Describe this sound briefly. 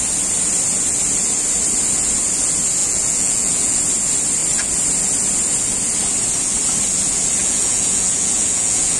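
Multitest MT2168 IC test handler running: a loud, steady machine hiss with a strong high-pitched band, and a few faint clicks of its mechanism.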